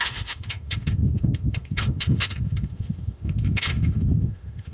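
Wind rumbling on the microphone, with a run of sharp metal clicks and taps as extruded-aluminum solar mounting rails and a bolt are handled.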